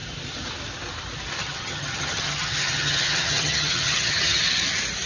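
HO scale model train running on sectional track: a steady whir and rattle of wheels and motor that grows louder as the train comes close, about three seconds in.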